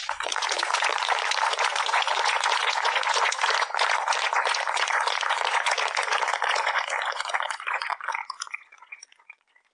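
Small audience applauding: dense clapping that begins abruptly and fades out about eight or eight and a half seconds in.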